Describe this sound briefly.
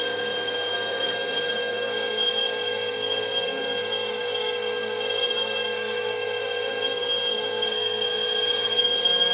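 Pneumatic pencil die grinder running loud and steady with a high-pitched whine, its small stone grinding the hardened jaws of a turning Logan three-jaw chuck to true up the bell-mouthed jaws.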